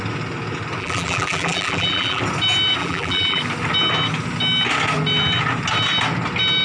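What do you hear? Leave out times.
Dump truck's reversing alarm beeping in a steady, even run as the truck backs into place, over the steady running of diesel engines.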